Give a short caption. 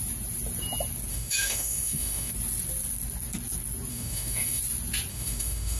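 Plates, bowls and cutlery clinking as people serve themselves at a buffet and eat, with scattered sharp clinks of china and metal.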